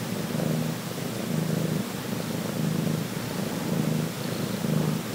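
Domestic cat purring faintly close to the microphone, a low rumble that swells and eases about once a second with its breathing.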